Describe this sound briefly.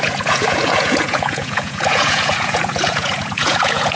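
Hands splashing and sloshing through shallow muddy water while groping for fish, many small splashes on top of steady water noise.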